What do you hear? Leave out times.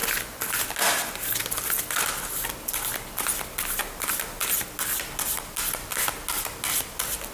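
A deck of oracle cards being hand-shuffled: quick, irregular clicks and snaps of the cards against each other.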